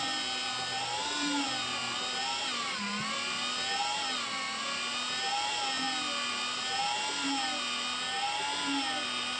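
Electric motor of an HDPE butt-fusion welding machine running steadily, its whine wavering up and down in pitch about every second and a half, with a low regular pulse at the same pace.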